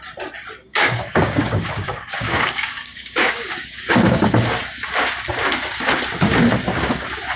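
Plastic tubs knocking and scraping on a boat deck and fish-hold rim as fish are handled, with a sharp knock about half a second in.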